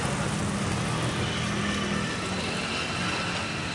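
Steady rumble and hiss of a gas wok burner running under a wok of hot oil where potatoes are deep-frying.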